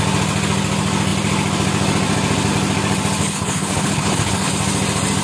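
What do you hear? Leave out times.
Large vertical band sawmill running steadily: an unbroken, even machine drone from the saw and its drive.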